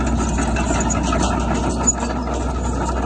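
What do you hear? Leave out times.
Diesel engine of heavy earthmoving equipment running steadily.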